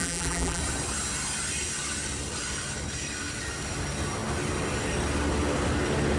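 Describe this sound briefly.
Union Pacific double-stack intermodal train rolling past: steady rumble of steel wheels on the rail, with thin high flange squeal from the wheels on the curve.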